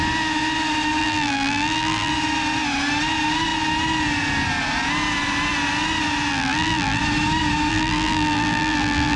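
GEPRC CineLog35 cinewhoop FPV drone's brushless motors and ducted propellers whining steadily, heard from the onboard GoPro. The pitch wavers slightly up and down as the throttle changes.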